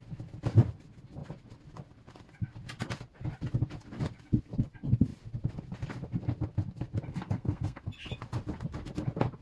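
Cloth rubbed firmly over freshly laid vinyl wrap by hand, smoothing it down into the grooves: a busy, irregular run of short rubbing scrapes and soft knocks, several a second.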